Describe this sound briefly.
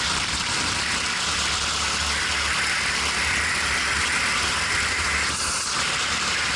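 Racing kart engine running at speed, heard through a helmet-mounted camera under a loud, steady hiss of wind noise.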